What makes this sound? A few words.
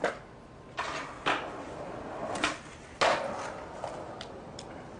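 skateboard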